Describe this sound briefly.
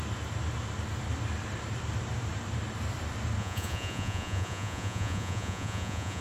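A steady low rumbling hum with a hiss over it, unchanging throughout, like a machine or fan running in the background.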